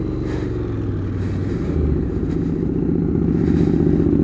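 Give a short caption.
Motorcycle engine running at low speed while the bike is ridden slowly and manoeuvred into a parking spot.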